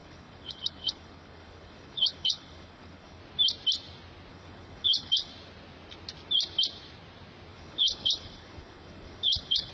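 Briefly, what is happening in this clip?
Quail (batair) calling.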